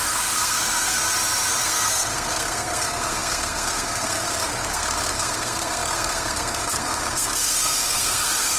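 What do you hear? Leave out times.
Belt grinder running, its abrasive belt grinding the steel jaw of a pair of limb clippers to sharpen it.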